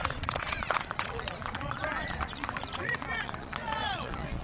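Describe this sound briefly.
Spectators shouting and cheering at a youth football game, many voices overlapping in excited rising and falling calls, with some clapping.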